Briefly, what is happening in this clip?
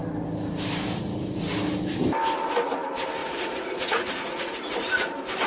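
Paintbrush brushing paint onto a wall, faint rubbing strokes with a few light taps.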